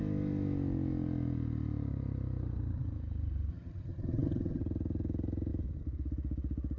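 Dirt bike engine winding down, its pitch falling as the bike coasts and slows, then settling into a steady idle about four seconds in.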